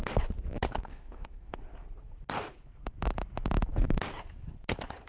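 Footsteps through dry grass with irregular sharp clicks and knocks from a carried shotgun and the body-worn camera, a quick cluster of them a little past the middle.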